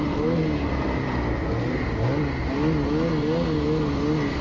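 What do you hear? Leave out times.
Snowmobile engine heard from on board, its pitch rising and falling over and over as the throttle is worked on the ride, over steady wind and track noise.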